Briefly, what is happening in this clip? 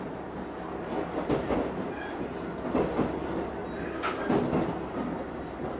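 Diesel railcar running on jointed track, heard from beside the driving cab.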